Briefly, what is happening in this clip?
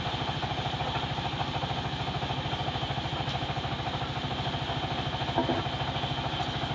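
Belt-driven band sawmill running steadily with a constant high whine while a teak slab is pushed through the blade.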